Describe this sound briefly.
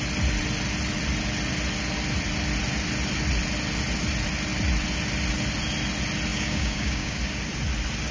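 Fire truck engine running steadily at the foot of an extended turntable ladder, with a constant hum and rumble.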